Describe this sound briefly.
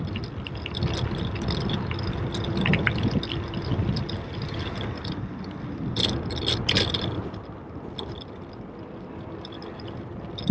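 Bicycle riding noise: a steady low rumble of tyres and wind on the path.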